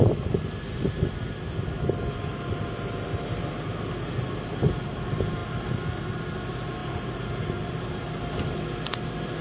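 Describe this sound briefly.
Fendt 927 Vario tractor's 7.8-litre six-cylinder turbocharged diesel running steadily as it pulls a water tanker past.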